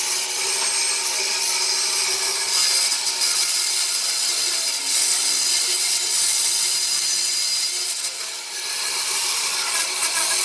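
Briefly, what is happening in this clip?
Band saw cutting a curve through a thick block of softwood: the steady hiss of the blade in the wood over the machine's running hum.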